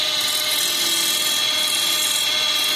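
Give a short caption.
Belt-driven wood lathe running with a steady high whine.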